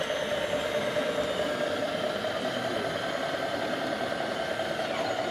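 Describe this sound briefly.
Radio-controlled model hydraulic excavator running: a steady whine from its electric motor and hydraulic pump as it drives on its tracks.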